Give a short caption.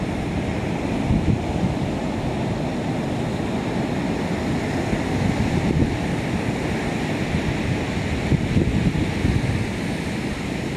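Rough sea surf breaking on a sandy beach, a continuous wash of waves, with wind buffeting the microphone.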